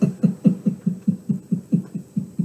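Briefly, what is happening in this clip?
A man laughing.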